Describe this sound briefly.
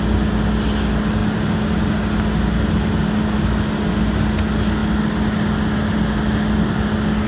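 A DART light rail car running, heard from inside.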